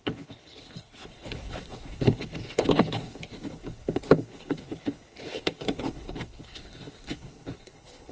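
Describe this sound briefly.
Irregular clicks, knocks and light rattles of hand tools and metal engine parts being handled as a small gas engine is worked loose inside an RC boat hull.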